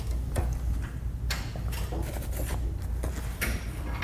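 A few faint metallic clicks and light taps as hands pull the mounting pins and clips from the air shocks of a car wash over/under conveyor, the clearest about three and a half seconds in, over a low steady hum.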